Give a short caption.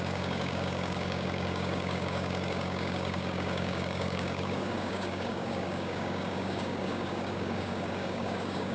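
Engine-driven welding generator running steadily.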